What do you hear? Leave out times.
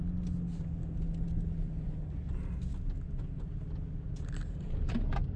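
Steady engine and tyre rumble inside the cab of a 3/4-ton Chevy pickup driving on a dirt road in two-wheel drive.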